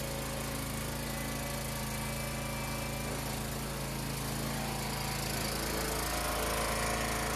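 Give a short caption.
Craftsman lawn tractor's small engine running steadily.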